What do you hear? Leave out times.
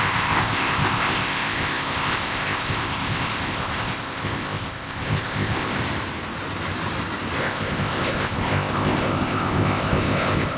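Tank cars of a freight train rolling past: a loud, steady rumble and rattle of steel wheels on the rails.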